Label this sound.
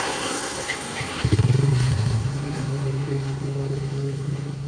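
engine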